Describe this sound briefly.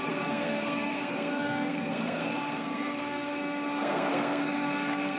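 Delta TP 750/500 surface grinder running: a steady whine made of several tones over a background rush of machine noise.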